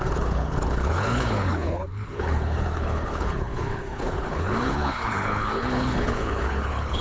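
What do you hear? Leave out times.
Motorcycle and scooter engines running on the move, with wind rushing over the microphone.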